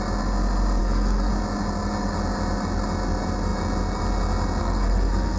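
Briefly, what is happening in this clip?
DJI Phantom quadcopter's motors and propellers droning steadily in flight, picked up close by the onboard GoPro's microphone.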